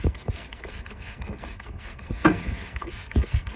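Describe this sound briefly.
A hand trigger spray bottle squeezed again and again, each pull giving a short hiss of spray and a click of the trigger, with a few sharper clicks late on.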